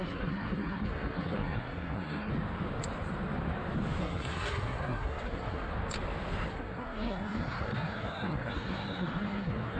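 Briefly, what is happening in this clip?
Steady low rumble of wind buffeting an action camera's microphone out on open water.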